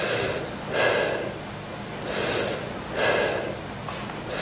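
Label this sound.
breathing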